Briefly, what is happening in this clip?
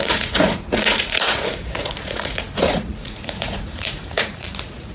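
Neon green snow fizz slime, a crunchy slime, being squeezed, stretched and pressed by hand, crackling and crunching in irregular bursts with short lulls between.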